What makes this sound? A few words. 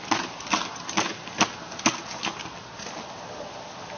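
knocks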